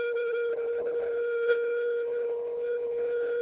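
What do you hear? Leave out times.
Underwater propeller-polishing grinder running against a ship's propeller blade.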